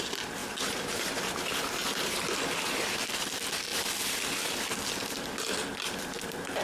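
Aluminium foil crinkling and a paper towel rustling as a foil-wrapped jewelry packet is unwrapped by hand. There is an irregular scatter of small crackles, with a softer, steadier rustle in the middle.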